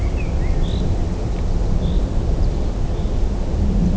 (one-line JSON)
{"title": "Unnamed Road, Black lake - Blak lake", "date": "2019-06-10 13:11:00", "description": "very quiet ambience at the Black lake. (roland r-07)", "latitude": "54.72", "longitude": "17.66", "timezone": "GMT+1"}